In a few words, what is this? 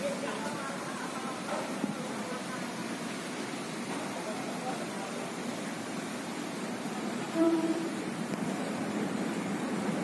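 train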